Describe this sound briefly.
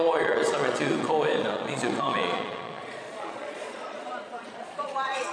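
Sound of a high school basketball game in a gymnasium: a basketball bouncing on the hardwood under a continuous din of spectators and players shouting and calling out.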